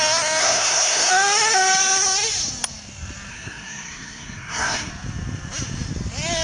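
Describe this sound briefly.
Traxxas Revo 3.3 RC monster truck's small two-stroke nitro engine revving up and down as the truck drives, its whine rising and falling in pitch again and again.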